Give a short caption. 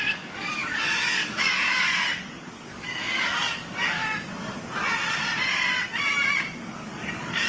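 Parrots squawking: harsh, loud calls one after another with short gaps, a few with a quick stuttering rattle.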